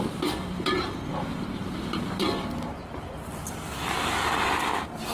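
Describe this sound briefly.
Spatula knocking against a wok while stir-frying.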